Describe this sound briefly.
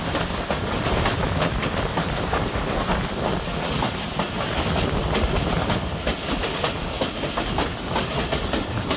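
Passenger train running at speed, heard from an open coach doorway: a steady rumble of wheels on rails with many quick clicks over the rail joints.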